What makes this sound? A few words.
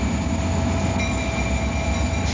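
diesel locomotive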